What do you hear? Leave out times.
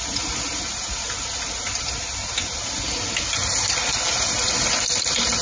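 Zucchini fritter batter frying in shallow hot oil in a frying pan.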